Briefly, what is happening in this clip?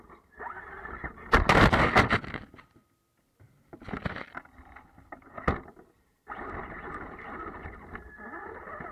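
Traxxas E-Revo RC truck's electric motor whining in short throttle blips.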